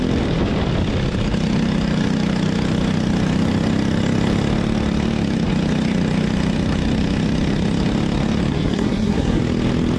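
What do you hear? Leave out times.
Racing kart engine at full race pace, heard from on board, its pitch climbing and dropping several times as the kart accelerates and slows through the corners.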